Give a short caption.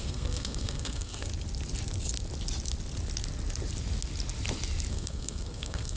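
Wood fire crackling in a small folding metal camp stove.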